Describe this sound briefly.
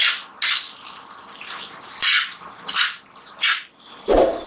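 Metal spatula stirring and scraping a thick onion and poppy-seed mixture across an iron tawa in repeated short strokes.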